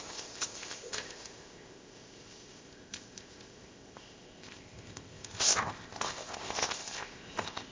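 Loose sheets of paper rustling as they are picked up and handled, scattered soft rustles and ticks that grow busier and louder about two-thirds of the way in, over a faint steady hum.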